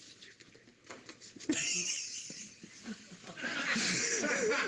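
People laughing, breaking out suddenly about one and a half seconds in and growing louder toward the end.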